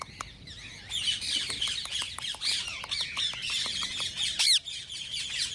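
Indian ringneck parakeet chattering: a run of fast high clicks, then dense high-pitched chirps and short rising squawks, with one louder squawk a little before the end.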